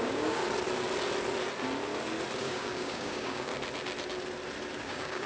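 Pickup truck engine revving during a burnout: it climbs twice in pitch, then is held at high revs while the rear tyres spin.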